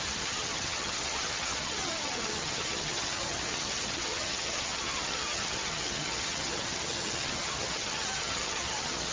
This Sound I Create This In Audacity
hi
Radio, Noise, Sound, Static, Hurricane, Warning